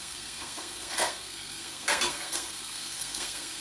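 Battered potato fries deep-frying in hot oil in a wok: a steady sizzle, with two louder brief noises about one and two seconds in.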